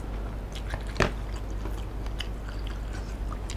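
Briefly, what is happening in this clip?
Two people chewing and biting grilled chicken and instant noodles, with scattered short wet clicks and crunches from their mouths over a steady low hum.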